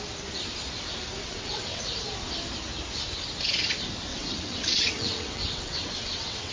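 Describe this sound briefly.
Many small birds chirping without pause.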